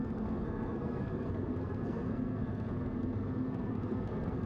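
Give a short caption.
Steady road noise inside a car cruising at highway speed: tyre roar and engine hum, with a faint steady high whine above it.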